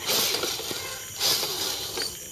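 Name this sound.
RC car motor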